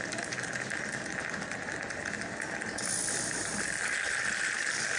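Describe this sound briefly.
Piezotome I ultrasonic bone-surgery handpiece cutting the alveolar crest under saline irrigation: a steady high whine under a hiss.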